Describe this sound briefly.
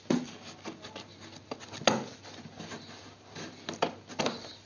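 Cardboard box being opened: scissors cutting through packing tape, with scattered light clicks and taps of handling.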